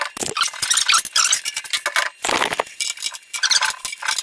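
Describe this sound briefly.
A wrench loosening the 13 mm bolts on a snow blower auger bearing flange.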